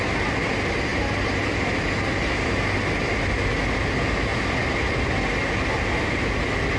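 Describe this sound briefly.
Pole-mounted electric buffer running steadily with its pad pressed against an airliner's painted fuselage, dry-washing the skin.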